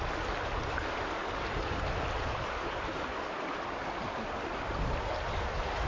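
Shallow, fast-flowing mountain river rushing and splashing over a stony bed, heard close to the water. The sound is a loud, steady, full rush.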